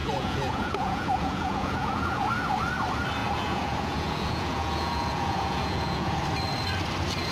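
A siren sounds in fast rising-and-falling sweeps for about three seconds, then settles into a steadier tone, over the constant rumble of road traffic.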